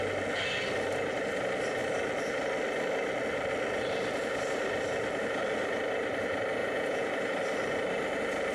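Steady engine-like running of a 1/16 scale radio-controlled hook-lift truck as its hydraulic hook arm pulls a loaded container back onto the chassis.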